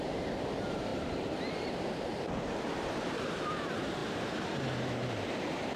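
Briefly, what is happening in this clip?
Ocean surf washing steadily onto a sandy beach, with a few faint high chirps over it.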